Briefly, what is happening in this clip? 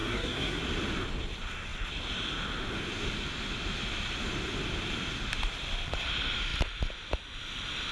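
Motorbike on the move: steady wind rush over the microphone mixed with the engine and tyre noise.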